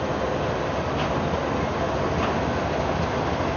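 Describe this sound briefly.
Freight hopper cars of a BNSF work train rolling past on the rails.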